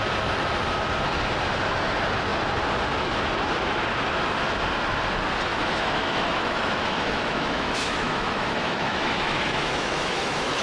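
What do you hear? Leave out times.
Steady rush of jet engine noise across the airport.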